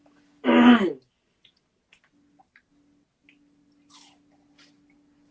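A person chewing crunchy snack cookies, heard as faint scattered crunches and clicks. About half a second in comes one loud, short voice sound that falls in pitch. A faint steady hum runs underneath.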